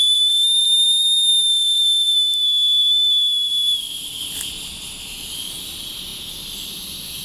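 Steam whistle on the small horizontal brass boiler of a RETROL model beam steam engine, blown with steam from the boiler: a steady high-pitched whistle for about four seconds that drops suddenly to a breathy hiss of escaping steam.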